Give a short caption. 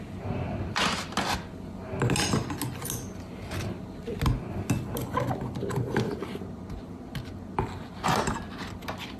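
Irregular light clicks and taps of small hard objects being handled, scattered through with uneven gaps.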